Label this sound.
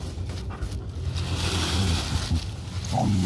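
dog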